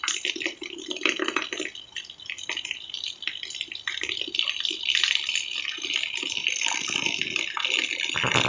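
Rain falling steadily, with rainwater pouring from a roof drain pipe and splashing: a constant hiss full of small drop pattering, growing fuller and deeper near the end.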